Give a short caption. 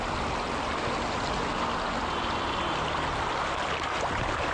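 River water running over rocky shallows in a steady rush.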